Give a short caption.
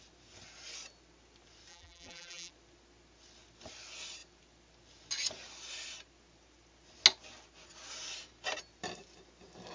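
Kitchen knife slicing through a block of raw yellowfin tuna for sashimi.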